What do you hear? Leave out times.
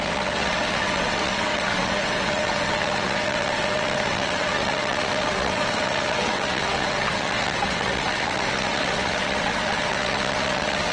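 Diesel engine of a heavy earthmoving machine running steadily at low speed.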